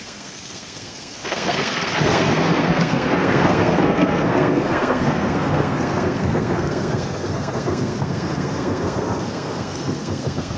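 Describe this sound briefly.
Heavy rain pouring onto paving.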